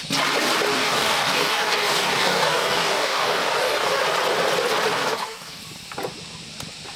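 Water gushing hard and steadily for about five seconds, then stopping abruptly, followed by a few light clicks and knocks.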